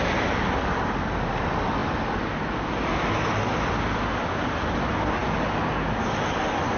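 Steady road traffic noise: cars passing along a street, tyre and engine noise with no single standout event.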